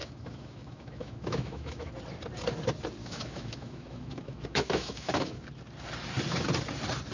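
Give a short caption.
Cardboard boxes and plastic bags being shifted and rustled while someone rummages through a dumpster.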